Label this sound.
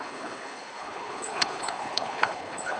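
birds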